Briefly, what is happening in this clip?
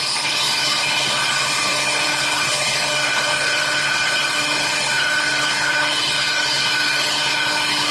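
CNC wood lathe with a router spindle running, its motors giving a steady whine of several held tones over a noisy machining rush.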